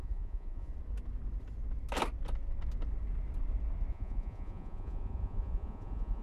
Sound effects > Vehicles
Jeep-4xe-Highway-Binaural-F2025
Door open & close, click of the seatbelt, car starting, door locks, car drives on highway. Recorded with a binaural microphone and a Zoom H6.
jeep, starting, highway, door, hybrid, driving